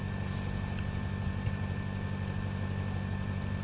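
A steady low hum with a thin, high, steady whine above it, level throughout.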